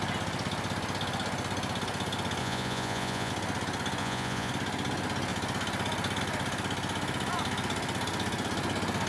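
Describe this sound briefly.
A fishing boat's engine running steadily and loudly, with a constant low hum.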